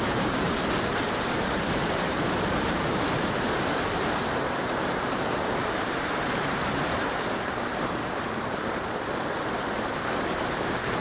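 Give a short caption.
Rushing wind and propeller noise from an RC plane in flight, picked up by the plane's onboard camera microphone. A loud steady rush that dulls for a while.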